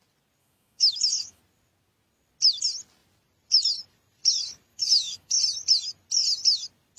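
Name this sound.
nestling birds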